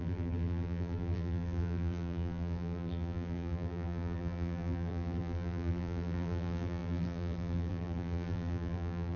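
Steady low machine hum with a wash of road traffic, heard from a tower crane's cab high above a busy highway.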